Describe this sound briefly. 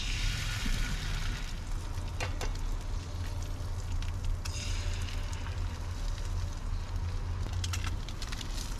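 Bacon frying in a small pan, sizzling in waves, with scattered clicks of a fork and knife against the pan and a steady low hum underneath.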